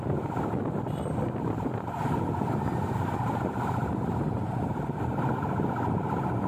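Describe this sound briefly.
Steady engine and traffic noise mixed with wind on the microphone, heard from a vehicle moving along in street traffic.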